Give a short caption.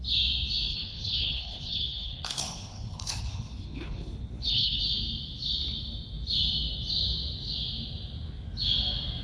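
A bird chirping over and over in quick runs of two to four short high notes, with barely a break.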